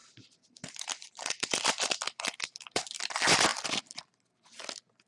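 A trading-card pack's wrapper being torn open and crinkled by hand: a dense run of crackling rustles lasting about three seconds, then one short rustle near the end.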